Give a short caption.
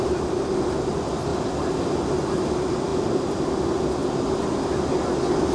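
Steady cabin noise of an airliner on approach to landing: a constant drone of engines and rushing air with a steady hum running through it.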